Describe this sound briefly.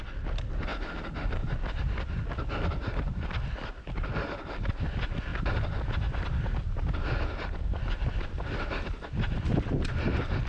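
Wind buffeting the microphone of a camera carried by a runner during a road race, with the runner's footfalls as short knocks throughout.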